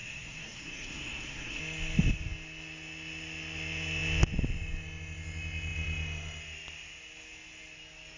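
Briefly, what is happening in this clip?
Small indoor radio-controlled helicopter's electric motors and rotors whining steadily, the pitch holding while the level swells and eases, with a few sharp knocks.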